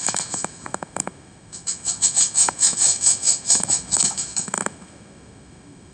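A cat grooming another cat's head with its tongue: a few separate licks and clicks, then a quick run of raspy lick strokes, about five a second, stopping near the end.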